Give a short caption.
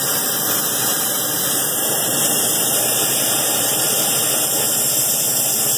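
Brazing torch flame burning with a steady, even rushing noise as it heats the liquid-line filter drier's brazed joints to unsweat them.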